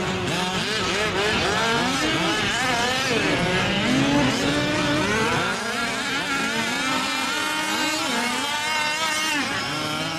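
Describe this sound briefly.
Several 1/5-scale RC off-road trucks' small two-stroke gasoline engines racing together. Their overlapping pitches rise and fall constantly as they rev up and back off the throttle.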